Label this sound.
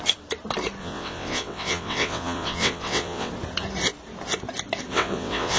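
knife whittling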